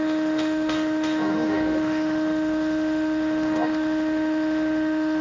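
A steady, unwavering hum at one even pitch with several overtones, with faint distant voices underneath.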